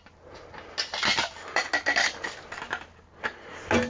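Metal stovepipe sections clinking, knocking and scraping together as they are slid into one another and fitted onto a tent wood stove. There is a run of sharp metallic knocks from about a second in, some ringing briefly, and another knock near the end.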